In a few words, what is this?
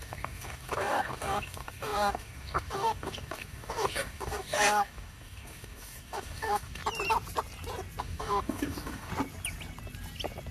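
chicken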